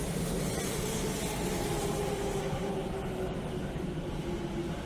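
Tokyu Line electric commuter train pulling into a station, running past at slowing speed with a steady rumble of wheels on rails. Its motor whine falls slowly in pitch as the train brakes to a stop.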